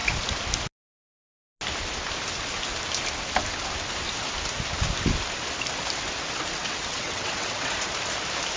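Steady rain falling on puddles and flooded ground: an even hiss of drops. The sound drops out completely for about a second near the start, and there is a faint low thump about four and a half seconds in.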